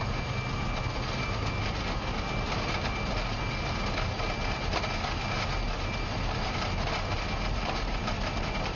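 Flight-deck noise of an Airbus A318 rolling along the runway: a steady heavy rumble from the jet engines and the wheels on the pavement, with a thin high whine held on one note.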